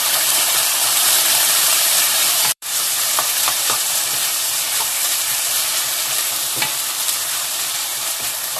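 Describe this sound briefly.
King oyster mushrooms sizzling as they stir-fry in a nonstick wok, with a wooden spatula scraping and tapping against the pan.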